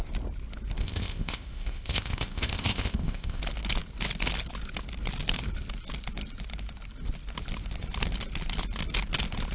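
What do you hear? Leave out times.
Mountain bike riding over a rough stony dirt track, heard from the rider's own camera: a steady rumble of wind buffeting the microphone with constant rattling and knocking from the bike and camera mount.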